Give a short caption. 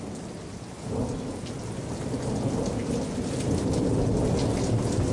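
Steady rain falling on wet pavement and puddles, swelling from faint to loud.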